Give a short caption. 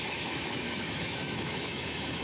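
Express train of red LHB passenger coaches running through the station at speed on the track beside the platform: a steady, loud rush of wheels on rail that continues without a break.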